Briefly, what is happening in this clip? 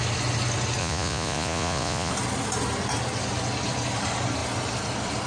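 Steady sizzle of food frying in hot fat, with a few faint clicks.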